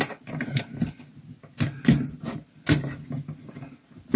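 Hands handling a 49cc Honda four-stroke moped engine's piston, wrist pin and cast cylinder on a wooden workbench: low rubbing and shuffling with about five sharp metal clicks and knocks, the loudest about two seconds in and near the end.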